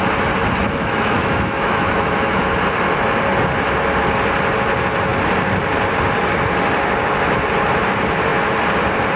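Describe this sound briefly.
Concrete pump with mixer running steadily: a constant loud machine drone with a steady hum.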